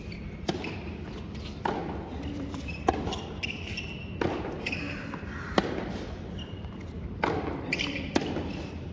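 Tennis rally: rackets strike the ball and the ball bounces on a hard court, about seven sharp cracks spaced roughly a second or so apart.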